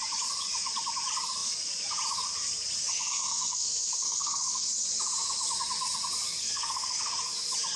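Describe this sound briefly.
Taiwan barbet calling.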